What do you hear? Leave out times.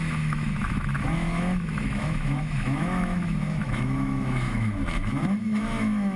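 Mk 1 Ford Cortina rally car's engine revving hard, its pitch rising and falling again and again as it accelerates out of corners and lifts off into them.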